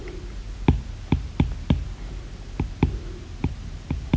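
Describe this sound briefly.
A stylus tapping and clicking on a tablet's glass screen while handwriting, a faint run of irregular sharp taps, some in quick pairs.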